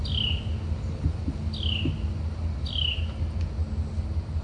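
A bird calling over and over, a short high note that slides downward, four times about a second and a half apart, over a faint low hum and a few light clicks.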